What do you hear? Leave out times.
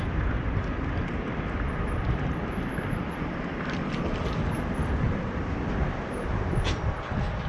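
Wind buffeting an action camera's microphone on a moving bicycle, with rolling road noise and a few sharp knocks and rattles.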